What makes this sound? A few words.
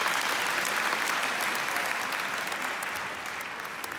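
crowd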